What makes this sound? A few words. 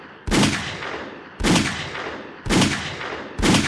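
pistol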